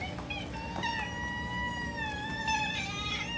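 Domestic cat meowing for its food: a long drawn-out meow starting about a second in, running into a shorter, wavering meow near the end.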